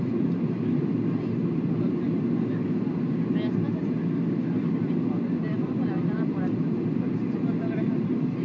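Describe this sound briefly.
Steady low roar of an airliner cabin in flight: engine and airflow noise heard from a window seat, with faint passenger voices underneath.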